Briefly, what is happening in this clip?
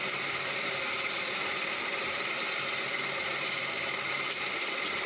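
Wood lathe running while a hand-held chisel cuts a spinning wooden leg: a steady scraping of wood over the even hum of the lathe.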